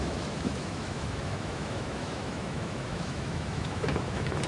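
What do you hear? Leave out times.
Rain falling during a thunderstorm.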